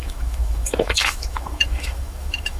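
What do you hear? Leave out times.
A person chewing a soft baked pastry with closed lips, giving many small wet mouth clicks and smacks.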